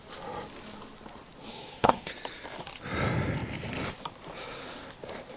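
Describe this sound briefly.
Footsteps and rustling in dry leaf litter and twigs, with scattered sharp clicks.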